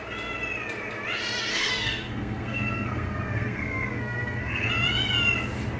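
Recorded cat yowls played back through a computer speaker: two long drawn-out meows, the first rising to a peak about one and a half seconds in, the second longer, sliding down in pitch and then up again near the end.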